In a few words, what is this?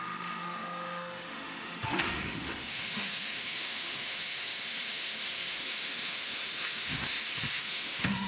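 forging hammer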